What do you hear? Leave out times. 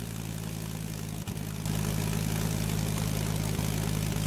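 Megola motorcycle's rotating five-cylinder radial engine, built into the front wheel, running on the stand with the wheel spinning, its speed stepping up and down a few times.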